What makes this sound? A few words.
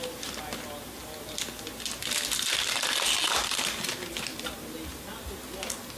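card pack wrapper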